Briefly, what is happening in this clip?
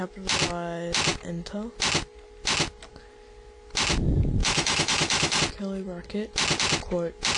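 Computer keyboard being typed on: irregular clusters of quick key clicks with short pauses between words.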